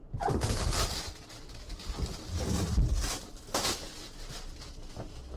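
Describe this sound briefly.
Plastic shrink-wrap being torn and crinkled off a cardboard box, with sharp knocks from the box being handled. Paper rustles as the box is opened.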